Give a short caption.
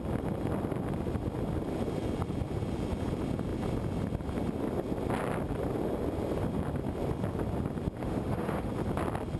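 Loud steady wind rush on the onboard camera of a Bixler RC plane in flight, with brief gusts buffeting the microphone throughout.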